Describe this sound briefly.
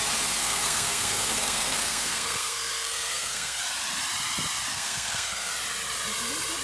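High-pressure water jet from a robotic nozzle head blasting rust and coating off a steel storage tank wall. It makes a loud, steady hiss with a sweeping, wavering tone.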